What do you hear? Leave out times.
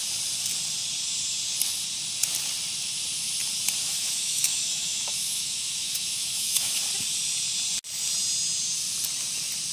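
Dry peanut plants crackling and rustling in the hands as pods are plucked off the roots, scattered short snaps over a steady high hiss.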